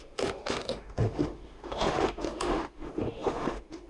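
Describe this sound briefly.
Crunching and chewing of a block of powdery, snow-like ice.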